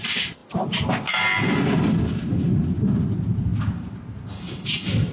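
Open-die power forging hammer working: a few sharp metallic knocks, then a dense low rumble from about half a second in, with more knocks and thumps near the end.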